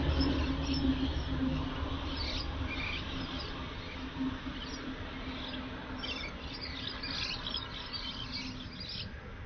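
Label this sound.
bird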